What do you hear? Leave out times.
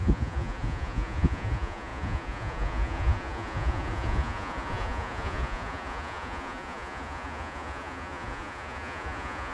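Wind outdoors: gusts buffeting the microphone.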